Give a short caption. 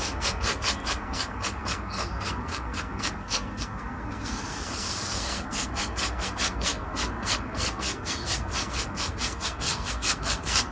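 A paintbrush scrubbing paint onto a model railway baseboard in quick, repeated back-and-forth strokes, with a couple of short pauses.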